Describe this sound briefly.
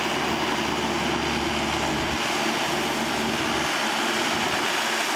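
Yanmar YM 348A tractor's diesel engine running steadily under a loud, even mechanical noise.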